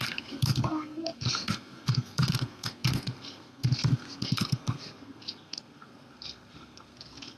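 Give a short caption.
Typing on a computer keyboard.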